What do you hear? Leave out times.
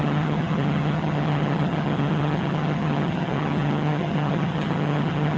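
KiHa 75 diesel railcar's engine idling while the train stands at a station platform, heard from inside the car: a steady, even hum with no change in pitch.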